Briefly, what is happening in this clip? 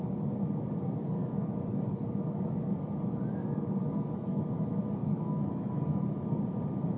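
Steady cabin noise of an Airbus A320 on final approach.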